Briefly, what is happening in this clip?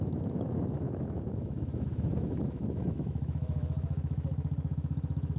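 Motorcycle engine running steadily at low revs close by.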